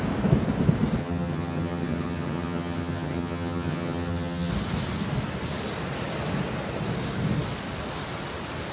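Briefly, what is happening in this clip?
Thunderstorm: steady heavy rain with rolling thunder.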